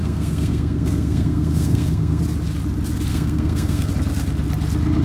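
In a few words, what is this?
engine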